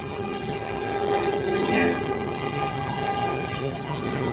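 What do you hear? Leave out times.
CNC router spindle running at a steady high whine while it carves a finishing pass with a 2 mm ball-nose bit.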